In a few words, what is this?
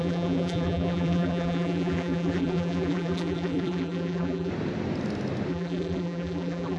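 engine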